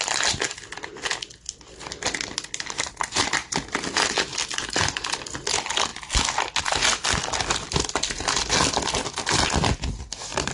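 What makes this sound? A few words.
card pack wrapper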